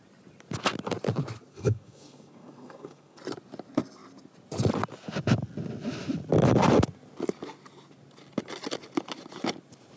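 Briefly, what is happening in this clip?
Handling noises of merchandise and packaging being picked up and turned over: irregular rustles, scrapes and light clicks of a cardboard box and a plastic case.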